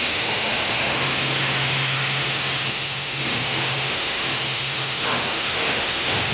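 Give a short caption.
High-pressure rinse wand at a self-service car wash spraying water onto the side of a pickup truck: a steady loud hiss of spray.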